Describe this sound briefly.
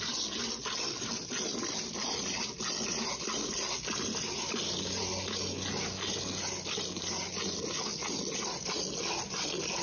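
A cow being milked by hand: streams of milk squirt into a galvanized metal pail with each pull, splashing into the milk already in it in a repeated rhythm.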